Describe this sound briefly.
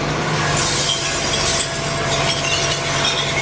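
Recycling collection truck's engine running steadily, heard from inside the cab.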